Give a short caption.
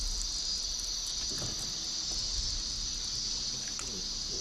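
Insects calling steadily from the shoreline vegetation, a continuous high-pitched chorus, with a low rumble underneath and a few sharp clicks scattered through.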